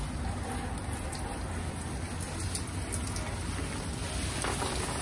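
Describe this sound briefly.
Water spraying in a fine shower from a garden hose nozzle onto plant leaves: a steady hiss of falling water with light drips.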